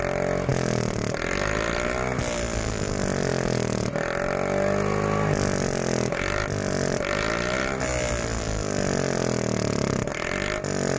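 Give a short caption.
Yamaha Fino scooter's single-cylinder four-stroke engine revved up and down over and over through a cut-open, reworked stock muffler (a 'bobol' exhaust).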